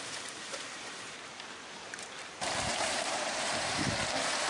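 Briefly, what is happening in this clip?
Sliced onions deep-frying in a large pan of hot oil: a steady sizzling hiss with fine crackles.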